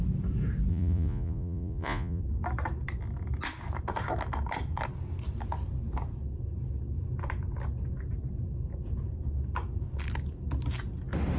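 Crinkling and crackling of a plastic convenience-store café latte cup being opened, its film lid handled and a straw put in, in a run of sharp clicks for several seconds and another cluster later on. Near the end the sound gives way to steady street noise.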